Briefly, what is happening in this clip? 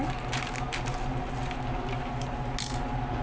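Bubble-wrap packaging crinkling and crackling as it is pulled off a plastic flexible-leg tripod, with scattered sharp clicks.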